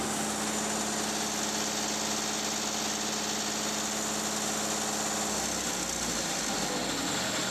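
Perkins 1004-40T four-cylinder turbocharged diesel engine running, held at a steady speed for several seconds; about five seconds in its steady note breaks up as the engine speed changes.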